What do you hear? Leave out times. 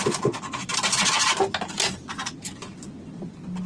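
Stiff plastic scraping and rubbing as a clear plastic tub is pushed and worked down into a plastic milk bottle.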